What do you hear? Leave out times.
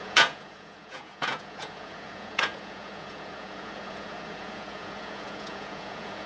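A steel bar knocked and set against a steel plate by hand.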